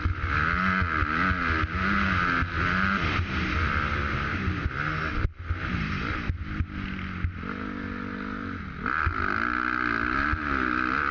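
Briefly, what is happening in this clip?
2004 Honda CRF250R's single-cylinder four-stroke engine being ridden hard: it revs up and drops back over and over as the throttle is opened and chopped, with wind rush and scattered knocks from the bike over the bumps.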